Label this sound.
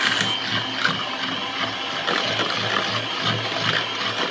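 hand mixer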